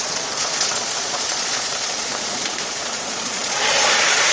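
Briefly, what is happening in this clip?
Food frying in a pan, sizzling steadily.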